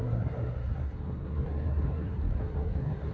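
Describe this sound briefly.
Fighter jet flying overhead at a distance: a steady low rumble of jet engine noise.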